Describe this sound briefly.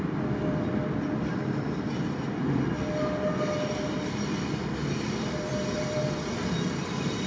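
Tatra T5C5 tram rolling along curved track.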